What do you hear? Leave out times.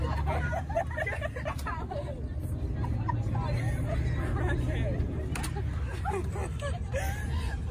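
Indistinct chatter and laughter of a group of teenagers inside a charter coach bus, over the bus's steady low engine and road rumble.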